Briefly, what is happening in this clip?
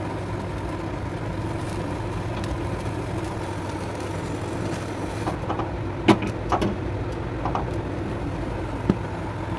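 Eggplant and tomatoes charring directly over a gas stove flame on a wire grill rack: a steady hum, with scattered clicks and crackles from the vegetables being turned on the metal rack.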